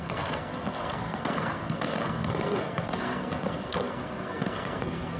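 Hoofbeats of a cantering show-jumping horse thudding on the arena surface as it goes to and over a fence, an uneven run of knocks.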